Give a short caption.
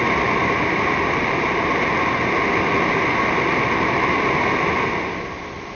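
Steady running noise inside a stationary car with its engine idling.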